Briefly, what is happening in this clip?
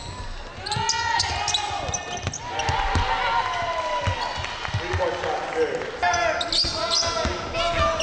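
Basketball game sound on a hardwood court: the ball bouncing, short high squeaks, and players' voices calling out, all ringing in a large gym.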